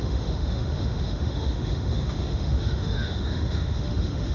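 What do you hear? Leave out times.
Insects chirping in a fast, evenly pulsing high trill, over a steady low rumble.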